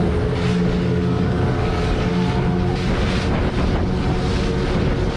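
Motorboat engine running steadily at speed, with water rushing and splashing along the hull and wind buffeting the microphone.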